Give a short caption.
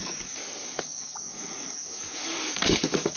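A wooden canoe is paddled through flooded forest, with paddle splashes, sloshing and small knocks.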